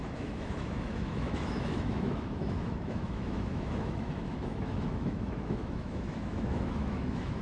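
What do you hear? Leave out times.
Freight train cars rolling past: a steady rumble of steel wheels on the rails, with irregular clicks of the wheels running over the track.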